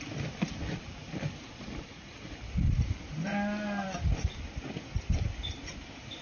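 A goat bleats once, a short call of under a second about halfway through, among low knocks and handling noises.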